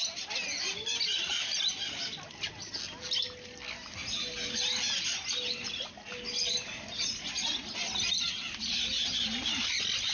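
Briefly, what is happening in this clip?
Many aviary birds chirping and squawking together in a dense, high-pitched, continuous chatter, with louder single calls standing out now and then.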